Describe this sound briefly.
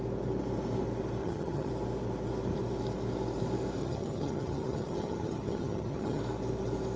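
AquaC Remora protein skimmer running on a reef tank: a steady pump hum under the hiss and trickle of water and bubbles passing through the chaeto-filled bubble box.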